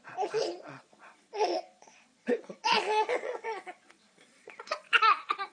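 One-year-old baby boy laughing hysterically in several bursts. The longest burst comes a little before halfway, and higher-pitched squeals follow near the end.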